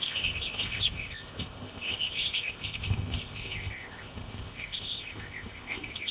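Outdoor ambience: birds chirping in short, scattered calls over a low steady hum.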